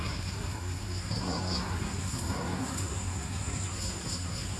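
Insects calling: a steady high-pitched drone with short trains of chirps every second or two, over a low hum. A brief whistled bird note sounds right at the start.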